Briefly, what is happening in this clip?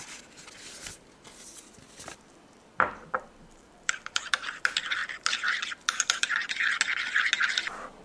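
Making a cup of instant coffee: taps and clinks against a ceramic cup and sachets handled, with two stretches of steady rushing as liquid is poured into the cup.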